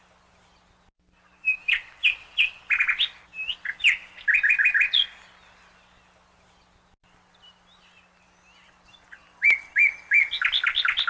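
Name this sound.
bird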